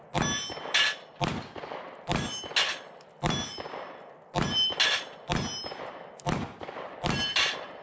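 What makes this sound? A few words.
pistol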